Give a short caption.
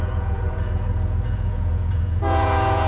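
Early Nathan Airchime K5HL five-chime air horn on a BNSF diesel locomotive sounding the grade-crossing pattern.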